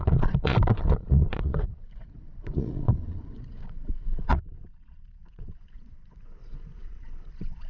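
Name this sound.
water splashing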